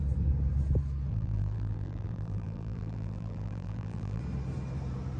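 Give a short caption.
2008 Dodge Ram 1500 pickup's engine idling: a steady low hum that fades a little.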